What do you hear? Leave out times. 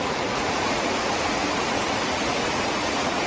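Floodwater rushing over a low rock-ledge cascade in a steady, dense rush: a creek rising in a flash flood, the flow swelling and spilling over the rock slab.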